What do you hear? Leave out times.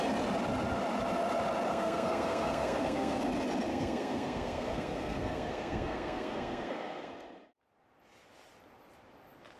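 Freight train of white silo wagons passing close at speed.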